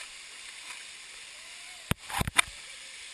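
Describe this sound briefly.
Waterfall rushing steadily into its pool.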